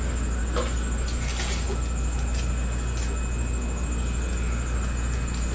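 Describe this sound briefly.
Light scattered clicks and soft rustles of football trading cards being handled by hand on a table mat, over a steady electrical hum and a faint high-pitched whine.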